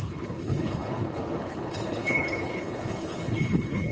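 Gusty wind buffeting the microphone, a steady low rumble. A wind chime rings a single high note about two seconds in, and again near the end.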